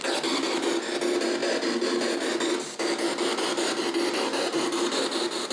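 P-SB7 spirit box sweeping through FM radio frequencies: a constant hiss of radio static chopped into rapid, even clicks, about seven or eight a second, as it hops from station to station, with a steady hum underneath and a brief dip about halfway through.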